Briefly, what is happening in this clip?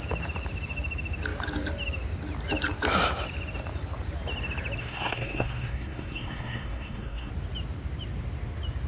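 Steady, high-pitched insect chorus.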